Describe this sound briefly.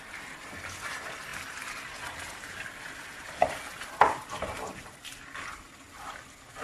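Chopped onions and garlic sizzling in a frying pan while a wooden spatula stirs and scrapes them. Later come scattered knocks and clicks as pieces of ossobuco shank are pushed into the pan, with the sizzle dying down.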